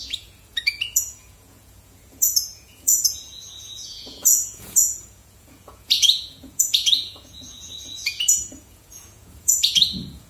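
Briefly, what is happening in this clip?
Caged European goldfinch singing.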